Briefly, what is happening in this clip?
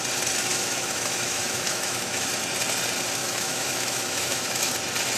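Stick welding arc from a 6010 electrode on steel, run as a straight drag bead without a whip: a steady, harsh crackle and sizzle with a steady hum underneath.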